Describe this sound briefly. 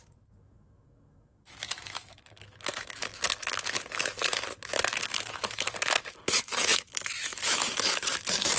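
Plastic wrapper bag of an L.O.L. Surprise doll being torn open and unwrapped by hand.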